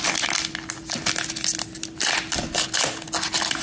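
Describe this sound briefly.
Plastic trading-card pack wrapper being torn open and crinkled by hand.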